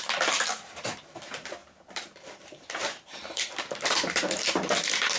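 Plastic packaging rustling and crinkling in bursts, with small clicks, as a toy piece is worked free of it.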